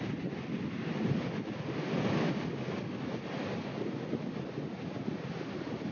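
Ocean surf breaking and washing, with wind buffeting the microphone; it swells a little about two seconds in.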